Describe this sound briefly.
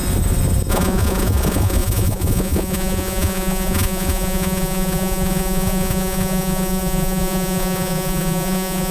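DJI Phantom quadcopter's electric motors and propellers whining steadily, heard close up from the GoPro mounted on the drone, with a low gusty rumble.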